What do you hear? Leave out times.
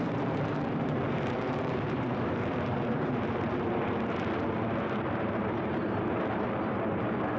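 Formation of four Sukhoi Su-35S fighter jets flying overhead, a loud, steady jet engine noise.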